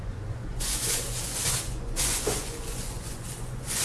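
Close rustling and handling noise in a few hissy bursts of about a second each, the first starting about a second in.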